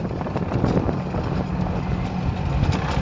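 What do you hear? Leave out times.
Floomzer alpine coaster sled running down its steel tube track: the wheels rumble and rattle steadily on the rails, with a sharp knock now and then, and wind buffets the microphone.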